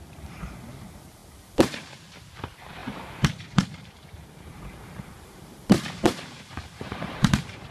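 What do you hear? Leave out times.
Aerial fireworks bursting: about a dozen sharp bangs at irregular intervals, some in quick pairs or triplets.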